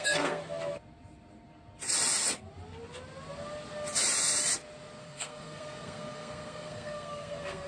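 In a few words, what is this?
welding arc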